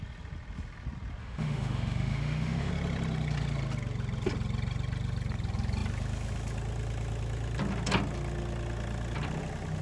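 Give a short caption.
Compact tractor with a front-end loader.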